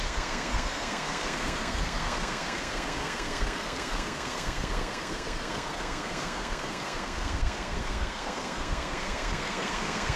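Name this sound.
creek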